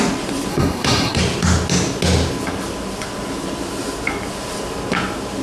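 A quick series of seven sharp knocks against a granite worktop over about two seconds, some with a dull thud, as dough and a rolling pin are handled, followed by a couple of faint ticks.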